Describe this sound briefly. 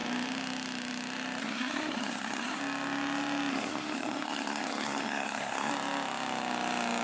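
Chevrolet Silverado turbo-diesel pickup engine running flat out under the load of a pulling sled, with a high steady turbo whistle above the engine note.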